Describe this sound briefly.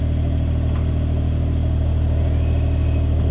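2019 Mercedes-AMG CLS 53's turbocharged 3.0-litre inline-six idling steadily through its valved exhaust.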